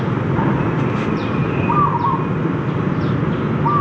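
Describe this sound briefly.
Birds chirping outdoors.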